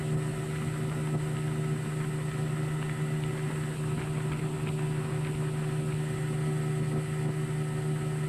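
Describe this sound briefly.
Mercury 15 hp outboard motor running steadily under way at part throttle, an even, smooth engine note with water rushing past the hull.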